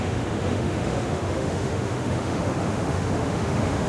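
Steady rushing of water churned up by a moving cruise boat, an even hiss-like wash with no breaks.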